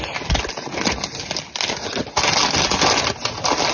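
Brown kraft-paper gift bag crinkling and rustling as a hand pulls open its flap and reaches inside, growing much louder a little past halfway.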